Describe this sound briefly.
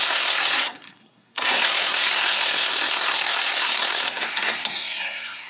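Cordless 24-volt brushless impact wrench hammering on a car's lower strut bolt to break it loose, in two long bursts with a short pause between.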